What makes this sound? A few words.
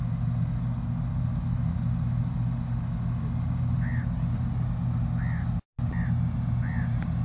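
combine harvester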